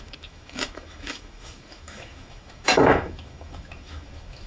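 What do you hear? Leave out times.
Kitchen handling noise: soft scattered clicks and taps.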